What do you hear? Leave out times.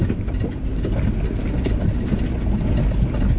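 A Toyota 4Runner's engine and drivetrain heard from inside the cabin while crawling slowly over a rough dirt trail: a steady low rumble.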